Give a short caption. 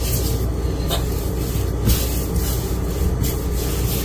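Hands kneading stiff, floury cookie dough on a countertop: a string of brief, irregular rubbing and pressing strokes as the palms push and fold the dough and rub flour off the fingers.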